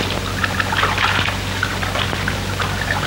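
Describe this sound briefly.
A few faint splashes of water.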